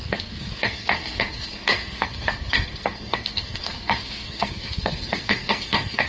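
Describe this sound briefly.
Wooden spatula tapping and scraping against a nonstick frying pan, stir-frying rice and egg for fried rice, in frequent sharp clicks over a faint steady sizzle.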